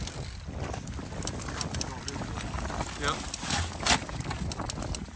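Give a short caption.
Strong wind buffeting the microphone, with water splashing as a thrashing muskie is netted beside the boat.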